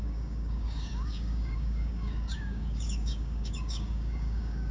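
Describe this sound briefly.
Wild birds chirping and calling.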